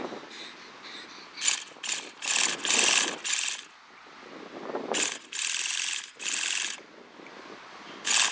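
A handheld starter spins the HPI F4.6 nitro engine of an RC truck in short whirring bursts: five, then three, then four. The engine does not catch.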